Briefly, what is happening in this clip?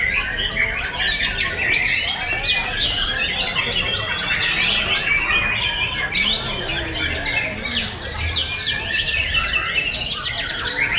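Many caged white-rumped shamas (murai batu) singing at once in a dense, unbroken chorus of fast whistles, trills and chirps, a field of competing male songbirds.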